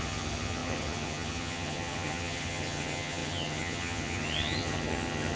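A steady low hum over a constant rushing background, with a few faint, short, high rising chirps about three and a half to five seconds in.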